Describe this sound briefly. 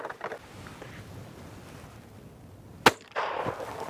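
Shotgun shots.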